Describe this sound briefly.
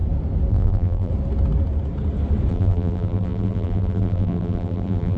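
Steady low rumble of a road vehicle travelling at speed, heard from inside the cabin: engine, tyre and road noise with a faint steady hum above it.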